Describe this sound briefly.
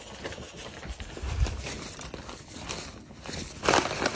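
Nylon stuff sacks and backpack fabric rustling and crinkling as gear is rummaged through by hand.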